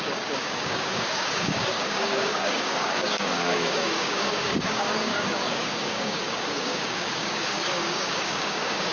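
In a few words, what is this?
room ambience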